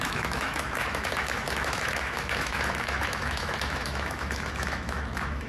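Audience applauding: a dense patter of hand claps that thins out near the end.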